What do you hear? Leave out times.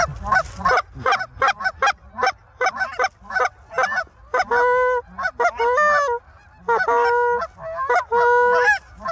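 A flock of Canada geese honking in rapid, overlapping calls as they come in to land.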